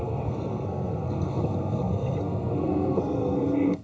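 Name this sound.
car interior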